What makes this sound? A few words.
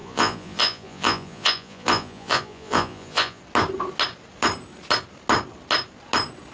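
blacksmith hammer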